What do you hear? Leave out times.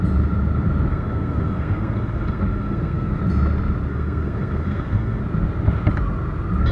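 Motor scooter running at a steady cruise, with a steady high whine and uneven low wind buffeting on the microphone.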